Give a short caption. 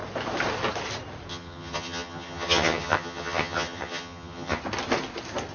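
Crackling and crinkling of a large plastic sheet being unfolded, handled and pressed flat, in irregular clicks and rustles.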